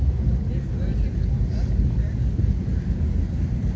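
A steady low rumble of background noise, with faint voices in the distance.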